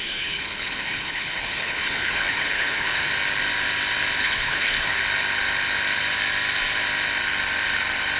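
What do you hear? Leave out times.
String trimmer running steadily as it edges grass along a concrete curb, its motor whir wavering slightly in pitch.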